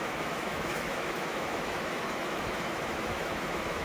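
A steady, even hiss and rumble of background noise, with no distinct knocks or voices.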